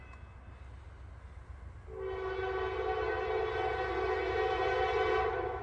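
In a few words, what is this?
crossing bell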